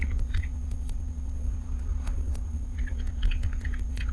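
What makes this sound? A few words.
computer keyboard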